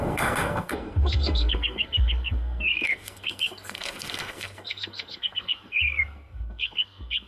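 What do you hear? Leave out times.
Bird chirps repeated in short phrases, each ending in a falling note, with low thumps beneath.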